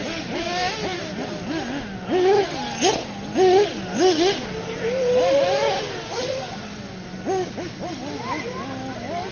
St. Louis Dirt Burners R/C Raceway, Kirkwood, Missouri, USA - R/C Dirt Track
Evening mayhem at St. Louis Dirt Burners R/C Raceway. Cars catching air on the jumps. Crashes - one into chain link fence. Shrieks.
Missouri, United States of America, 18 August 2020, 19:11